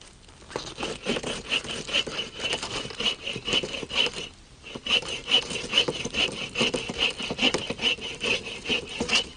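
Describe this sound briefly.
Dead branches being worked on the snow: long stretches of scraping and rustling.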